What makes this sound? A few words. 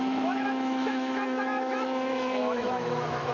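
race car engine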